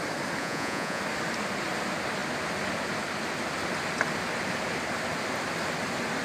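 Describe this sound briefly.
Steady rush of river water flowing over rocks.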